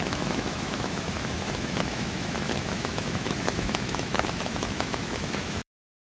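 Steady rain falling on leaves and wet ground, with many small drop ticks scattered through it; the sound cuts off abruptly about five and a half seconds in.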